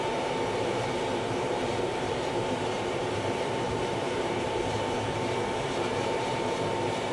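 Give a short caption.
Electric blower forcing air through a pipe into a charcoal-fired furnace: a steady rush of air and fire with a motor whine, which shifts slightly in pitch a few times. The furnace is at full blast, melting aluminium cans in a cast-iron crucible.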